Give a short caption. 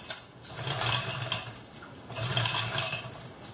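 Hand-pulled chain hoist being worked to lower an engine.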